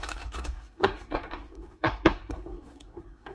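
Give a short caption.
Irregular sharp clicks and taps of small objects being handled on a tabletop, about a dozen over the span, as an oracle card deck and its stones are moved about.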